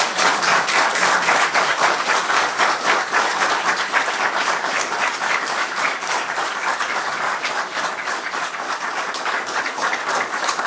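Audience applauding, a dense round of clapping that eases slightly toward the end.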